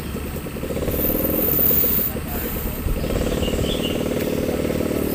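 A small engine running, a steady low pulsing that grows stronger about half a second in and eases off near the end.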